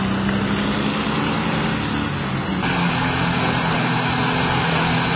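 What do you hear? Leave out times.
Air-cooled Volkswagen Beetle flat-four engine running, a steady low engine drone.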